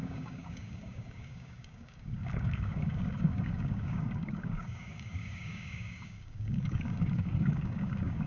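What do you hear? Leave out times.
Scuba diver breathing through a regulator underwater.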